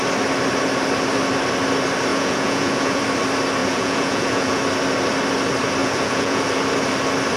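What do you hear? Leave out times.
Metal lathe running with its chuck spinning while turning down a trailer-jack screw: an even mechanical hum with a constant low tone and a fainter higher one.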